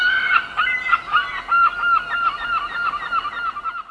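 A bird calling in a rapid series of short, hooked calls, about four to five a second, growing steadily fainter.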